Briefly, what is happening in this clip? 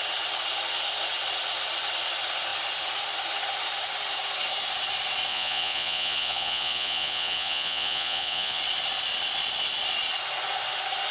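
Sawmill band saw ripping through a large log, a loud, steady, hissing sawing noise as the blade cuts a plank.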